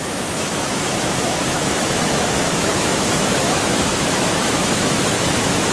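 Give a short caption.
Iguazu Falls pouring.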